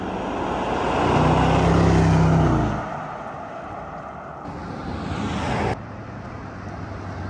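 Land Rover Defender's supercharged 5.0-litre V8 engine running under load, swelling to its loudest about one to two seconds in and then fading. About five and a half seconds in it cuts abruptly to a quieter, steady low engine hum.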